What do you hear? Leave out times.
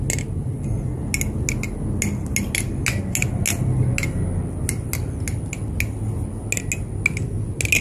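Balisong trainer, a Krake Raken V2 clone with its blade slap fixed, being flipped: a long run of irregular sharp clicks and clacks as the handles and blade swing around and knock together, a few of them much louder. A faint steady high whine sounds throughout.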